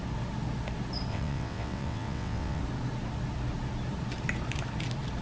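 Light clicks and clinks of a metal pellet tin and lead .177 airgun pellets being handled, with a quick cluster of clicks about four and a half seconds in, over a steady low hum. A brief high pip sounds twice.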